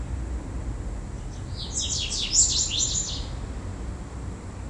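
A small bird twittering: a quick run of high chirps about two seconds in, lasting a second and a half, over a faint low hum.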